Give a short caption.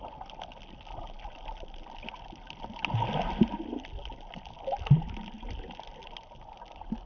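Underwater camera sound while snorkelling: muffled gurgling and sloshing of water around the camera, with several louder swells at irregular intervals.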